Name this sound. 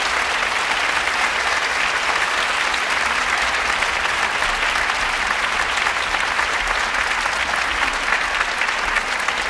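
audience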